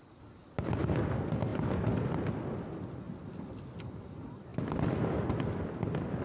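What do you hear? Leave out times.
Aerial fireworks shells bursting in a dense barrage of booms and crackle.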